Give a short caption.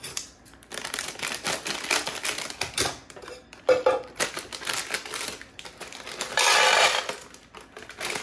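A plastic bag of dried banana chips crinkling in spells as it is handled and snipped open with scissors, and the chips rattling as they are tipped into a plastic canister.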